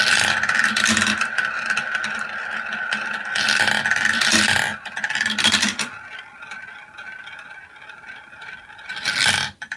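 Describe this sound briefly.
Marbles rolling around the plastic funnel bowl of a toy marble run.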